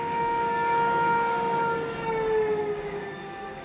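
Bowed strings of a cello quintet holding soft, sustained notes; about two seconds in the main pitch slides slowly downward.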